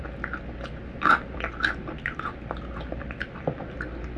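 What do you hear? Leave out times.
A person chewing food close to the microphone, with wet mouth sounds and scattered crisp crunches.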